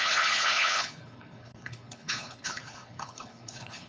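A loud steady hiss that cuts off suddenly about a second in, followed by scattered light clicks of a computer keyboard and mouse, several a second and irregular.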